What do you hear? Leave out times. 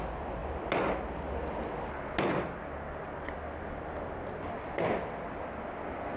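Chunks of firewood knocking against each other as they are handled. There are five sharp wooden knocks at irregular intervals, each with a short ringing tail.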